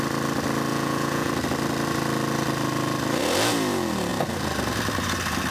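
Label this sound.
lawnmower engine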